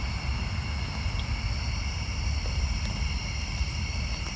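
Night insects calling in chorus: a steady, unbroken high trilling at several pitches at once. A low rumble on the microphone lies underneath.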